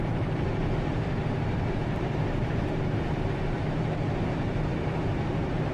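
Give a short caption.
Steady engine and road noise inside a truck cab at highway speed.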